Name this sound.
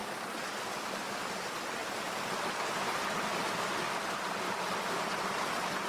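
wind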